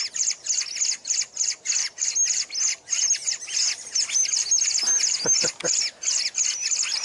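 Many small birds chirping in a dense, unbroken chatter of short, high chirps that drop in pitch, several each second.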